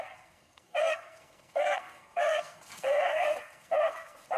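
Rabbit-hunting dogs barking: about seven short, loud barks spaced roughly half a second to a second apart, with one longer, drawn-out bark about three seconds in.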